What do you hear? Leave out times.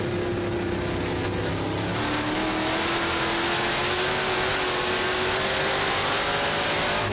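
Dirt-track race car's engine under power, heard from inside the cockpit.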